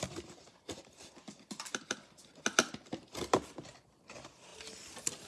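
Irregular clicks, taps and light rustling from a fold-out cardboard toy playset being handled and moved about.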